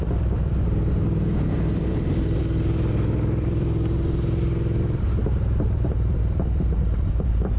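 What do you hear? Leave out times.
Triumph Speed Twin 1200's parallel-twin engine running under way, with wind noise on the microphone.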